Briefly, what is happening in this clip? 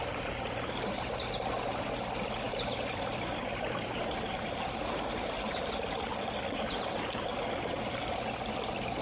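Small stream running steadily, a continuous wash of flowing water.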